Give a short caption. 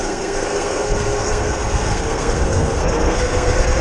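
Brushless outrunner motor of a modified Razor E300 electric scooter whining as the scooter rides.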